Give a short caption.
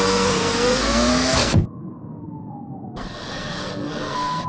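Emergency-vehicle siren wailing.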